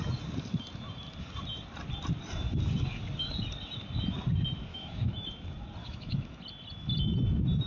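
Water buffalo bull goring and digging into an earth bank with its horns: scattered dull thuds of hooves and soil, with a louder low burst lasting under a second near the end.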